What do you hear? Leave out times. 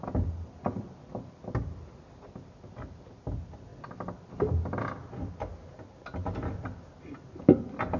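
Irregular metallic clicks and knocks of a spanner working the fixing bolts of a wall-hung wash basin.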